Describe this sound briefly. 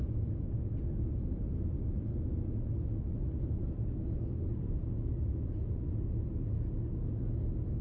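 Steady cabin noise of a Boeing 787-9 airliner in flight: a low, even rush of airflow and engine sound.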